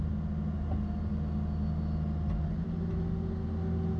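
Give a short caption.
Cat 305.5E mini excavator heard from the operator's seat, its diesel engine running steadily under digging load with a whine that steps in pitch several times as the controls are worked. A few sharp knocks come through as the bucket digs in rocky ground.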